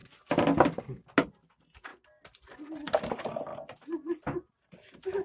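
Irregular rustling and clicking handling noises as a hooked fish held in a cloth is worked free by hand, with a few short low voice sounds.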